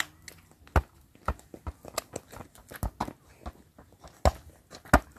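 Irregular sharp knocks and clicks, a dozen or more, with a short pause about three and a half seconds in.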